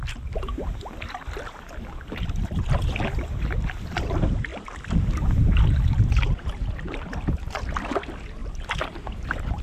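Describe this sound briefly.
Kayak paddle dipping and splashing in the water in irregular strokes.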